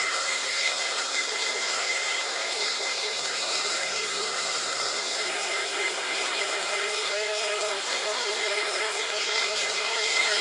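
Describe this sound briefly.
Small craft heat gun switching on and running steadily, blowing hot air to speed the drying of freshly painted rocks: an even rush of air with a constant motor whine.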